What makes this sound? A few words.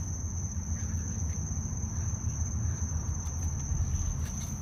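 cricket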